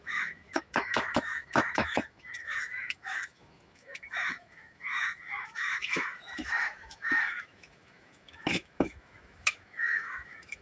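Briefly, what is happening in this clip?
Cleaver chopping through a fish head on a wooden block: sharp, irregular chops and cracks. Crows cawing repeatedly.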